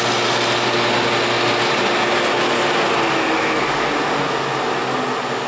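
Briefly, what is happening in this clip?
Table saw running as a plywood block is pushed through the blade.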